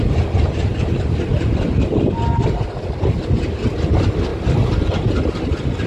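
Passenger train running, heard from on board beside the coach: a steady rumble of wheels on the rails with a running clatter of wheel clicks over the track.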